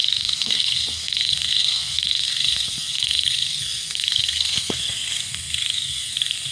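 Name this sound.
frog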